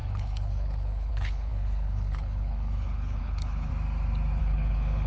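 A motor vehicle engine running steadily with a low rumble, getting slightly louder toward the end, with a few faint clicks over it.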